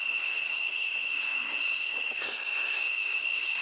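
A steady, high, unbroken chorus of night insects. A couple of brief rustles of brush being pushed through come about two and a half seconds in.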